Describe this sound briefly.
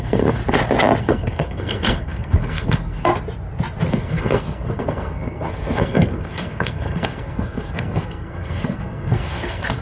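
Camcorder packaging being handled.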